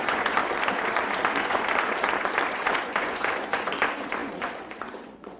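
Large audience applauding, the clapping thinning out and dying away near the end.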